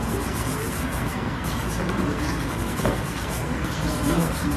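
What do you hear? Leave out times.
Charcoal stick scratching and rubbing across paper in repeated shading strokes, faint.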